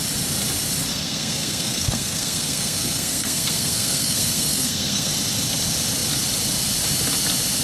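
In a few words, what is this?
hiss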